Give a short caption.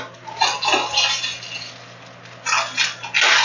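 Foil trading-card packs being torn open and crinkled by hand.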